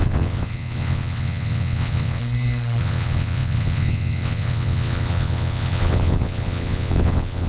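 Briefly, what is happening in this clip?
Zion EX700 multicopter's electric motors and propellers humming steadily in flight, with a constant high whine over a low hum.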